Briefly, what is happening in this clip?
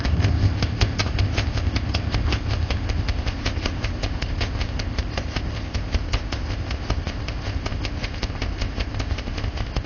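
Ruston stationary engine running steadily with a fast, even beat.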